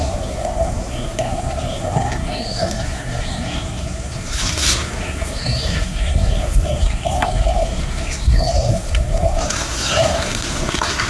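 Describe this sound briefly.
Birds calling and chirping over and over.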